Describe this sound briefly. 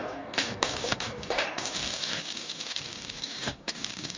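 Stick-welding arc crackling steadily as steel square tubing is welded, in several runs broken by short pauses.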